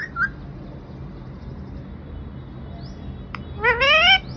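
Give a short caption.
Green parakeet giving a quick run of whistled chirps and short calls that swoop up and down in pitch.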